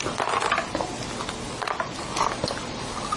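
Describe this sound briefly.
Irregular sharp cracks and snaps as the thin, hard red shell of a Santa-shaped dessert is broken apart by hand.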